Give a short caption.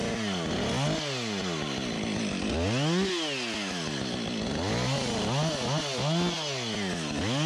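Two-stroke chainsaw limbing a felled red pine.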